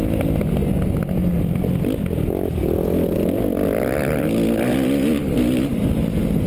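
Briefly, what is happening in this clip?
Motocross bike engine revving up and falling back over and over as it is ridden hard around a dirt track, heard close from the rider's own bike.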